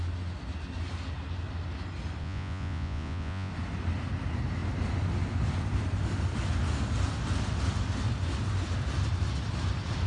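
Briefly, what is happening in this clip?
Double-stack intermodal freight cars rolling past.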